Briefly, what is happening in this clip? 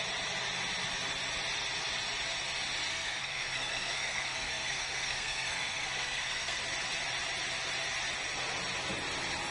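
Large sawmill band saw running steadily as it cuts a big red meranti log lengthwise into a slab.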